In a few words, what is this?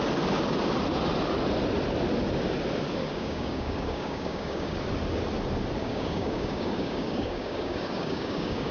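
ocean surf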